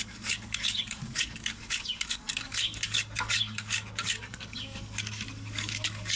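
A knife blade shaving wood from a wooden axe handle in quick, irregular scraping strokes, several a second, over a steady low hum.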